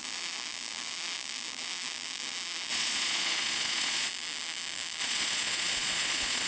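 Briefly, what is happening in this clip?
Wire-feed welder's arc running steadily, a continuous crackling hiss as a bead is laid around a steel pipe where it meets a steel plate.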